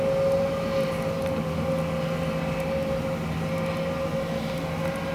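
A vehicle engine running steadily, with a constant high whine over a low hum.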